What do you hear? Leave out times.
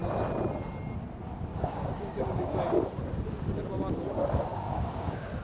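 Wind rushing over the camera microphone on a tandem paraglider in flight just after takeoff.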